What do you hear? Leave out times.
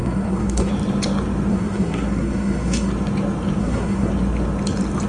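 Close-miked chewing and biting of oden (fish cakes, fish balls and fried tofu from the broth), with scattered sharp clicks over a steady low hum.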